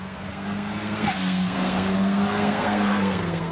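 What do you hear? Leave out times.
Recorded car engine sound fading in.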